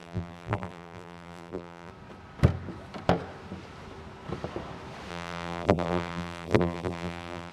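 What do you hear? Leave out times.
Plastic engine cover of a Range Rover Evoque being worked loose and pulled up off its push-fit mounts: a series of irregular sharp knocks and clunks.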